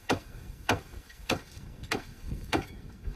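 Meat cleaver chopping a raw caribou carcass on a wooden box: seven sharp blows in a steady rhythm, a little under two a second.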